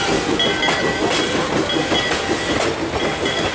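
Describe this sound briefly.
Passenger cars rolling past, with wheels clicking over rail joints and rattling.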